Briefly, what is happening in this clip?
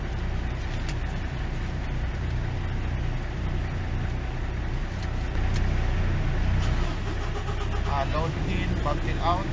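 Semi-truck diesel engine running with a steady low rumble heard from inside the cab.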